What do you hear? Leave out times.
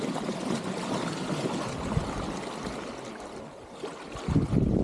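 Water rushing and splashing along the hull of a small SCAMP sailboat under sail.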